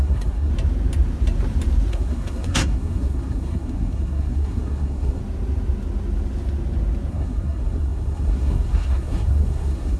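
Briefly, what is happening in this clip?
Cabin sound of an automatic car driving slowly: a steady low road-and-engine rumble.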